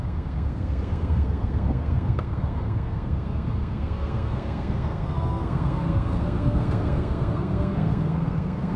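Road and traffic noise heard from a moving vehicle: a steady deep rumble of tyres and engines. Engine tones from passing traffic rise over it in the second half.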